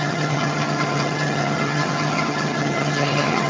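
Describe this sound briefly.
A motor running steadily: a low hum with a thin, unchanging whine over it.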